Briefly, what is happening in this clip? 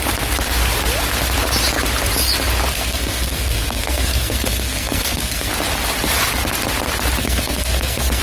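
Rain falling on an umbrella held just overhead: a steady hiss of rain with many irregular, sharp drop hits on the fabric close by.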